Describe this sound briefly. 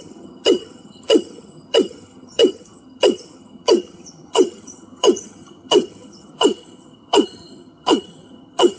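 Watercock (Gallicrex cinerea) calling a long series of low, hollow notes, each dropping quickly in pitch.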